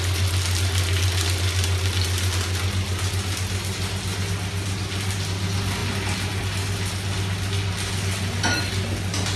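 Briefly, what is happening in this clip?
Green-marinated fish pieces sizzling steadily as they shallow-fry in hot olive oil in a frying pan, over a steady low hum.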